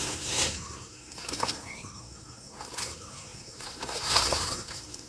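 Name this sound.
water splashing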